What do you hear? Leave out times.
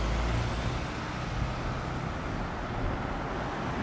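Mercedes-Benz Sprinter delivery van driving past close by.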